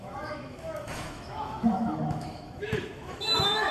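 A basketball bouncing on a concrete court, a few single knocks in the second half, amid players and spectators shouting, with a loud burst of shouting near the end.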